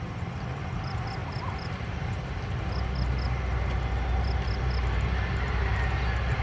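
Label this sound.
jet engine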